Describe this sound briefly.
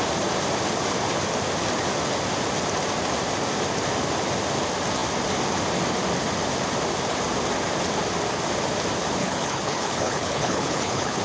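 Heavy rain pouring steadily onto a wet paved walkway, an even hiss of many splashing drops.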